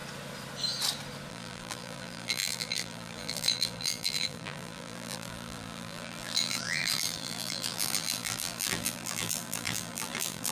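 Metal hand tools clinking and tapping against metal while someone works at a car's front wheel: a few scattered clinks, then a quicker, uneven run of clinks in the second half.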